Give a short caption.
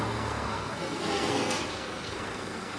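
Street ambience: motor vehicles running and passing, with a steady low engine hum and people talking in the background.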